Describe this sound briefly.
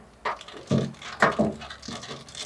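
Bundle of PC case front-panel cables with small plastic connectors rustling and clicking as they are handled, a scatter of short faint taps and rustles.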